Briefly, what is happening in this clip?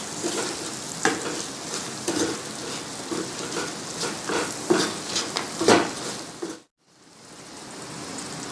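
Wooden spatula stirring raw mango pieces and jaggery through hot oil and spice masala in a non-stick frying pan.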